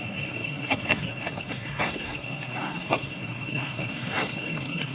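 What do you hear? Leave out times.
Long-tailed macaques moving about on grass and dry leaves: scattered light rustles and taps.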